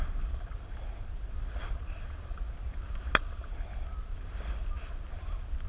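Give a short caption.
Double-bladed kayak paddle dipping and pulling through lake water in repeated strokes, with light splashes and drips, over a steady low rumble.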